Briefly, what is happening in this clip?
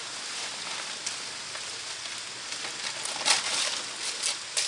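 Palm fronds rustling and swishing in short bursts as they are handled and laid over a bamboo roof frame, over a steady outdoor hiss.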